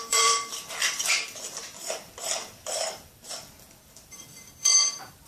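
Spoon knocking and scraping against a glass mixing bowl while stirring a glue-and-starch slime mixture. The clinks ring and come about twice a second, growing fainter, then one louder clink near the end.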